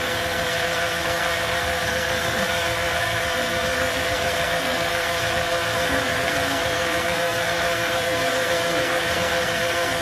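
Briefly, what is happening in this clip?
Electric motor and gear train of a Mould King 13106 remote-controlled toy forklift, running steadily as a whir with a fixed pitch while the toothed-rack mast lowers.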